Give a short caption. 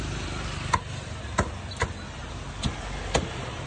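Meat cleaver chopping grilled meat on a wooden chopping block: about six sharp strikes at uneven intervals, over a steady low rumble of road traffic.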